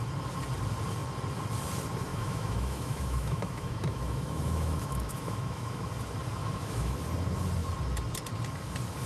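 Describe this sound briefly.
Engine and road noise heard from inside a moving car: a steady low rumble.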